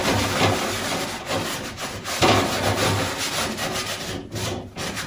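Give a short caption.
Cotton rag rubbing back and forth over a perforated steel cabinet door in faint, repeated strokes, buffing off the excess of a dried black metal-blacking cream (zébraline).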